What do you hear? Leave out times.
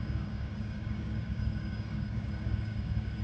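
Fokker 100 jet heard from inside the passenger cabin while taxiing: a steady engine hum and low rumble with a few constant whining tones, holding level with no spool-up.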